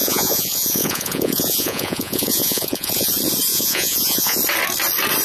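Spinning fishing reel being wound under load, with a fast, continuous mechanical whirring and clicking, while a fish pulls on the bent rod.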